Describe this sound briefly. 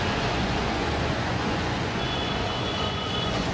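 Busy street traffic running steadily, with vehicle horns honking in short repeated beeps in several clusters.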